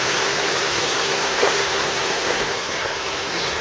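Steady rushing of a small mountain stream flowing over rocks.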